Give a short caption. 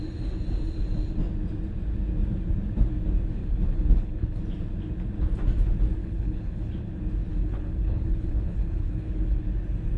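KiHa 40 diesel railcar running, heard from inside the passenger cabin: a steady low rumble and drone from its non-direct-injection DMF15HSA diesel engine and running gear.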